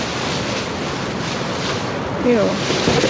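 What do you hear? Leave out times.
Plastic trash bags rustling and crinkling as gloved hands pull open and dig through a clear bag of flattened cardboard, with many small crackles and scrapes.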